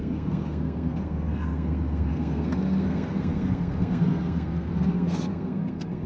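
Road noise of a car driving, heard from inside the cabin: a steady low engine and tyre hum, with a few short clicks about two and a half and five and a half seconds in.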